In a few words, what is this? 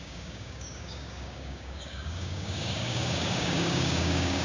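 truck engine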